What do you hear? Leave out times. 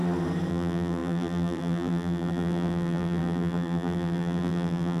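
Home-built 450 quadcopter's four MultiStar 2212 920kv brushless motors spinning 10x4.5 props, a steady drone heard up close from the onboard camera.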